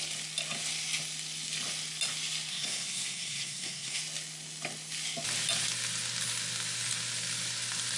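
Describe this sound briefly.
Diced chicken breast and vegetables sizzling in a ceramic-coated frying pan as a spoon stirs them, with sharp clicks and scrapes of the spoon against the pan.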